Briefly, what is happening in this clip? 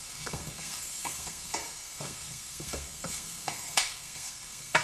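Chicken gizzards and onion sizzling in oil in a large pan, with a steady hiss, while a wooden spatula stirs them, scraping and knocking against the pan in irregular clicks.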